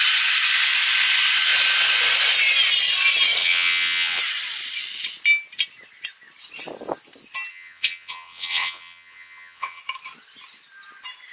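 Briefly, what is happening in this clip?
Angle grinder with a cut-off disc cutting through the steel wall of an LPG gas cylinder.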